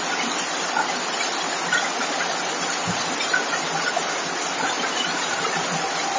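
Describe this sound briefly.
Heavy rain falling steadily on a corrugated zinc roof, with scattered single drops hitting sharper now and then.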